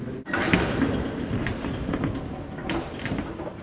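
Rustling with scattered light knocks and clicks, as of bags, cloth bundles and objects being handled on a stage. It starts after a brief drop-out about half a second in.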